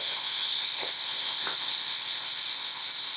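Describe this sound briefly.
Chopped fresh tomatoes sizzling in hot oil in a stainless steel pot: a loud, steady hiss as their juice hits the oil.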